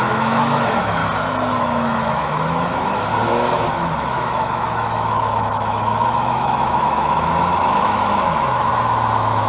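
Car burnout: the engine revs up and down every second or two while the rear tyres spin on the pavement, giving a steady screeching hiss under the engine.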